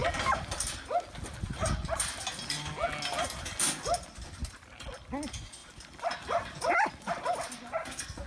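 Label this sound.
sheep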